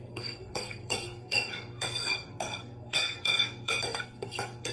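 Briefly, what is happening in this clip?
A spoon clinking and scraping against the inside of a bowl as thick dessert cream is pushed out into a glass dish.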